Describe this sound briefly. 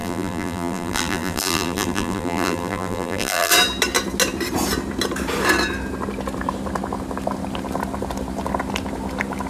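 Metal tongs clanking on a stainless steel pot lid as it is gripped and lifted off.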